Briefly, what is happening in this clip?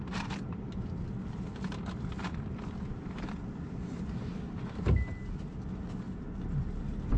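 Cabin sounds inside a parked car: a steady hum with scattered clicks and handling knocks.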